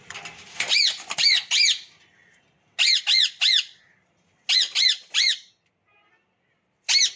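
Indian ringneck parrots screeching: four bursts of three loud, sharp squawks, each a quick rise-and-fall note, with short pauses between the bursts.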